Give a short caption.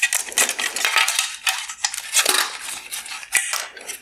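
Hard plastic headlight parts clicking and rattling against each other as the HID projector is worked free of its black plastic bracket by hand.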